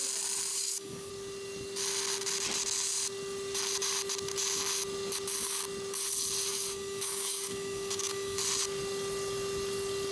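Electrosurgical tonsil-dissection wand in use: the generator's steady tone runs throughout, and short bursts of hiss come and go every second or so as the wand works the tonsil tissue.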